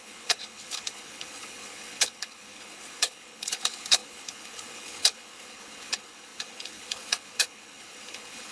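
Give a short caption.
Irregular small clicks and ticks of soldering work on an instrument-cluster circuit board: iron tip and solder wire tapping on the connector pins. Some clicks come singly and some in quick clusters, over a steady faint hiss.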